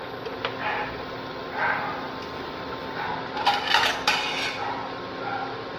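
Metal ladle clinking and scraping against a stainless steel pot of thick curry, with a cluster of sharper clinks about three and a half seconds in as the ladle is rested against the rim.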